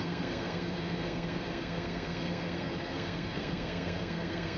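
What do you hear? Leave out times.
Freight train cars rolling steadily past on the rails, a continuous even sound with a steady hum running through it.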